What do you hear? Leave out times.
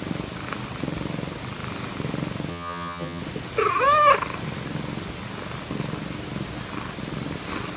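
Persian cat purring faintly while kneading.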